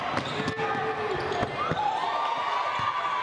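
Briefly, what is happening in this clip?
Basketball game sound in a gym.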